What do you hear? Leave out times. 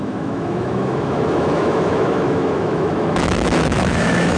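Small Unit Support Vehicle, a tracked over-snow carrier, running.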